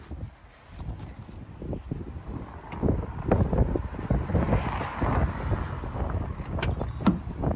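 Wind buffeting the microphone as a low rumble, with a few scattered clicks and knocks. Among them, near the end, is the car's driver door being unlatched and swung open.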